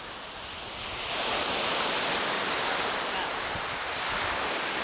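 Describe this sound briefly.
Ocean surf breaking on the beach.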